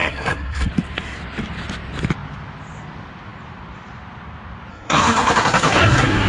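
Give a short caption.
2001 LB7 Duramax 6.6 L V8 turbodiesel in a Silverado 3500HD cold-started.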